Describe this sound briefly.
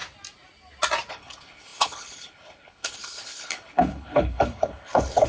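Close-up eating sounds of two people eating spicy ramen noodles.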